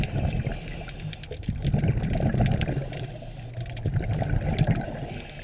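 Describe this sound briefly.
Scuba diver breathing through a regulator underwater.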